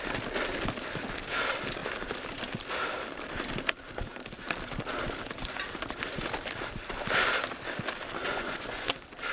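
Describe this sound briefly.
Mountain bike riding over a rocky dirt singletrack: tyres crunching on gravel and loose stones, with a constant clatter of small knocks and rattles as the bike jolts over bumps.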